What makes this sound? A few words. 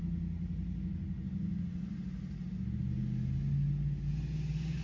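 car engine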